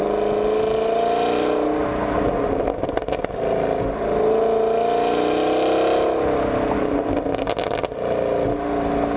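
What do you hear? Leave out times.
2019 Camaro SS 6.2-litre V8 heard at its dual-mode exhaust tips while driving. The engine is revved up in a low gear and let off several times, and the exhaust pops and crackles as the revs fall.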